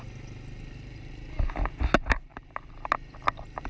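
Quad bike engine running with a steady low rumble as it rides. From about one and a half seconds in, a run of sharp knocks and thumps cuts across it, the loudest about two seconds in.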